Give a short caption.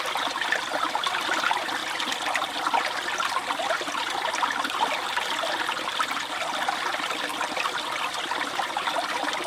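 A small shallow brook babbling steadily over pebbles, a continuous bright trickling and gurgling of water.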